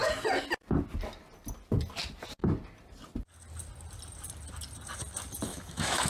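A dog playing on a carpeted floor, with a few sharp knocks and scuffles. After a cut, steady outdoor wind noise, then a dog's quick run of short yelps near the end.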